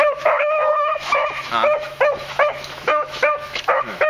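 Beagles baying in short, repeated yelps, about two to three a second, with the voices of more than one hound overlapping. This is the cry that hounds give while running a rabbit's scent trail.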